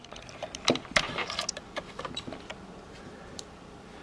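A few light plastic clicks and handling noises as a small wiring connector is unplugged from a camera gimbal and the gimbal is moved by hand; the clicks come in the first half, and the rest is quieter handling.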